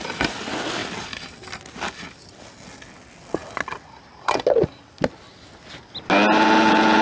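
Roasted whole spices rattle as they pour into a stainless steel mixer-grinder jar, then a few sharp knocks. About two-thirds of the way in the electric mixer grinder's motor starts suddenly and runs loud and steady with a whine, grinding the whole spices into masala powder.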